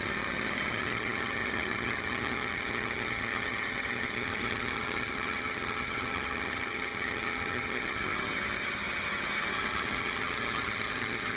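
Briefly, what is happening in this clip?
Paramotor engine and propeller running steadily at cruise in flight.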